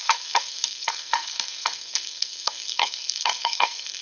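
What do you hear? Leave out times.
Wooden pestle pounding in a wooden mortar, crushing garlic, chillies and salt for a seafood dipping sauce.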